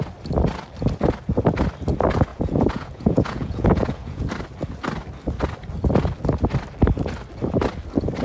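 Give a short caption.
A ridden horse's hoofbeats in deep, heavy sand.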